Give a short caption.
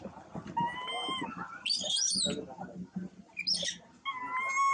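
Infant long-tailed macaque crying in distress.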